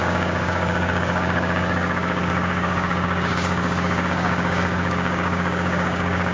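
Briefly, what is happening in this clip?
A fishing boat's engine running steadily at an even pitch.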